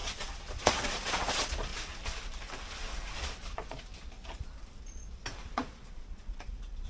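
Irregular rustling and light cracking of breadfruit leaves and branches as a climber moves through the tree, with a denser burst of rustling about half a second in.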